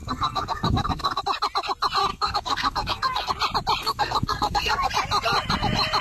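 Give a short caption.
Caged chukar partridge of the Iraqi type calling: a long, unbroken run of rapid, repeated notes.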